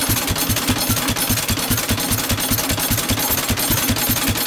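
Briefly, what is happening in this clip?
Vintage tractor and stationary engines running, close up, with a steady rapid chugging beat.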